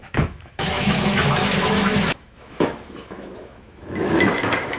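Running water from a tap: a loud, even rush that starts about half a second in and cuts off sharply about a second and a half later. A second rushing swell rises and fades near the end.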